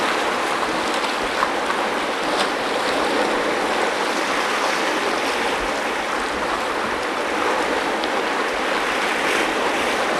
Recorded with a Sound Devices 702 field recorder and a modified Crown - SASS setup incorporating two Sennheiser mkh 20 microphones.